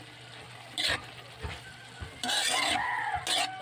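Metal spoon scraping and stirring shredded green papaya in a metal cooking pan: one scrape about a second in, then a longer run of stirring scrapes in the second half.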